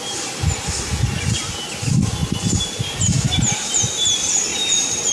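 Forest birds calling, with thin high whistles and a run of quick, repeated high chirps in the second half. Low bumps on the microphone are loudest in the middle.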